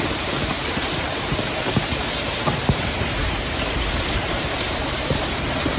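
Steady heavy rain falling on a metal roof, with a few sharp taps on top, the loudest about two and a half seconds in.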